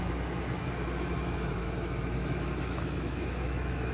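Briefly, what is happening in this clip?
Motorcycle engine running steadily, a low rumble with a hum of a few deep tones.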